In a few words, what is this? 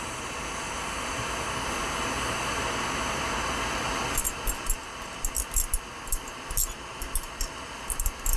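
torch flame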